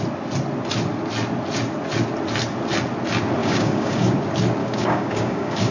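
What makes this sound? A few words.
fish scaling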